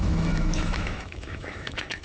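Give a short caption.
A stirring stick clicking and scraping against a plastic cup while polyester resin, Q-cell filler and hardener are mixed.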